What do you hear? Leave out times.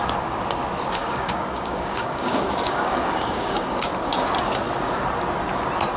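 Carving knife slicing small chips from a wooden block: faint, scattered sharp clicks of the blade cutting through wood fibres.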